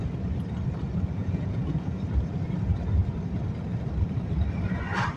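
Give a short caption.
Steady low road and engine rumble heard from inside a moving vehicle's cab on a paved road.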